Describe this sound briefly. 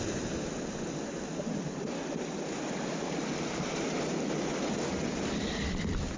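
Sea waves washing against a rocky shore, with wind buffeting the microphone, as a steady rushing noise.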